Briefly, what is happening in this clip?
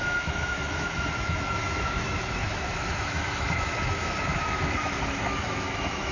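Adelaide Metro 4000 class electric multiple unit running past along the platform.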